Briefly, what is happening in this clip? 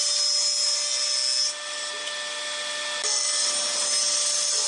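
Table saw running steadily.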